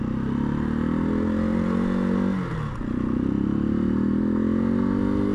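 Janus Phoenix 250's single-cylinder engine heard from the rider's seat, accelerating away from a stop. The revs climb, drop sharply at an upshift about two seconds in, then climb again through the next gear and drop at another shift at the end.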